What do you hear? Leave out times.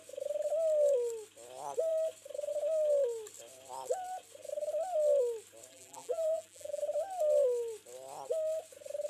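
White (albino) Barbary dove, the domestic ring-necked dove, cooing in a long run of repeated phrases, each phrase falling in pitch, with short pauses between them.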